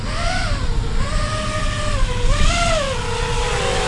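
FPV quadcopter's motors and propellers whining in flight. The pitch rises and falls with the throttle, climbing most about two and a half seconds in.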